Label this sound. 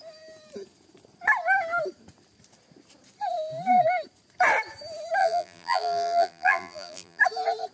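dog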